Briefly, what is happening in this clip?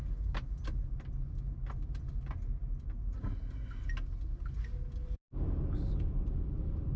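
Car running on the road, heard from inside the cabin: a steady low engine and road rumble.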